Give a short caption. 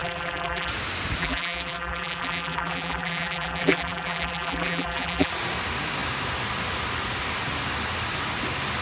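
Steady rushing of a waterfall, a dense even roar of falling water.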